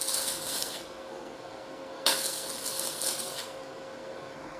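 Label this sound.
welding arc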